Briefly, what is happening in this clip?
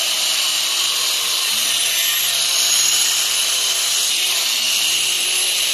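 Electric angle grinder with a cup-wheel attachment running steadily with a high whine, working against a steel scissor blade clamped in a vise.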